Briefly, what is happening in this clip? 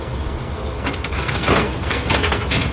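Dump truck engine running steadily.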